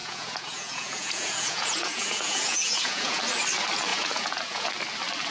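Rain pattering on tree leaves, with scattered sharp drop ticks, and a few faint high-pitched squeaks about two to three seconds in.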